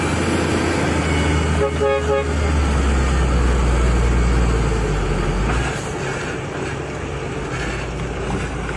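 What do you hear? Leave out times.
Heavy diesel dump truck, fully loaded.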